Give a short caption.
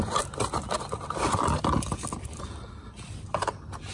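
Crinkling and rustling of packaging, with scattered small clicks, as the new Honda thermostat is handled and drawn out of its box.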